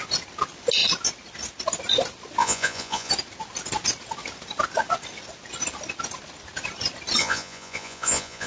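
Rain: irregular drips and taps of individual drops landing close by, with no steady rain hiss; the loudest tap comes about half a second in.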